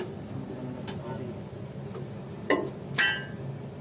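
Hammer striking steel on a truck's axle and suspension parts: a last blow just after the start ends a run of steady strikes. Then a low hum, a knock about two and a half seconds in, and a sharper metal clank that rings briefly about half a second later.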